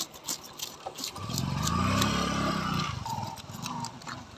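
Knife blade scraping scales off a tilapia in quick repeated strokes, each a short rasp. About a second in, a motor vehicle's engine passes by, rising and then falling in pitch, the loudest sound for about two seconds before it fades.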